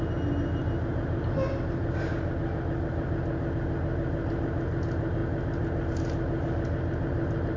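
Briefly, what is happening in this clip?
Diesel engine of a JR East KiHa 110 railcar (DMF14HZA) idling steadily while the railcar stands at a station, heard from inside the cabin as a constant hum.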